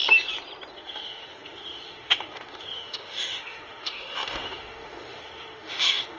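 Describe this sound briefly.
Wild birds calling around a backyard feeder.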